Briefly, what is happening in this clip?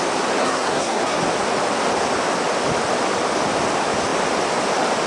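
River water rushing steadily, a continuous even roar with no breaks.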